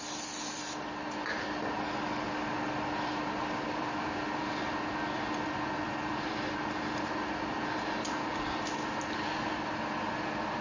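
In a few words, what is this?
aerosol spray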